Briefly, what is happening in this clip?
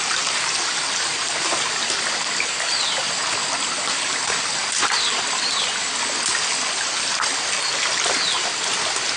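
Shallow stream trickling steadily over rocks. About a dozen sharp, irregular clacks of flat stones knocked together as they are laid in the stream bed.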